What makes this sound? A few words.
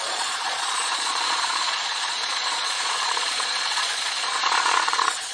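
power drill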